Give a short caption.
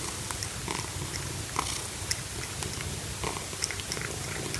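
A domestic cat purring faintly, a steady low rumble, with a few faint small clicks over it.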